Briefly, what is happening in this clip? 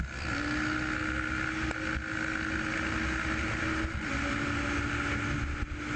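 Slightly modified Yamaha Banshee 350 twin-cylinder two-stroke engine pulling hard at full throttle.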